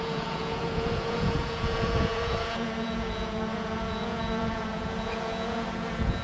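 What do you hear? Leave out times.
DJI Mavic Air 2 drone's propellers whining steadily during its automatic return-to-home landing, with wind gusting on the microphone.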